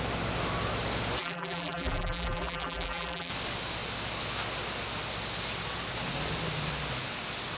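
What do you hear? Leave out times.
Wet concrete pouring down a ready-mix truck's chute onto the slab: a steady rushing hiss like running water.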